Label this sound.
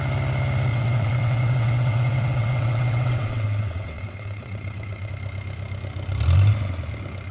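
boat engine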